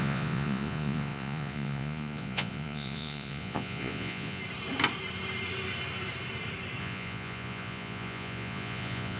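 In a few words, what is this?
vehicle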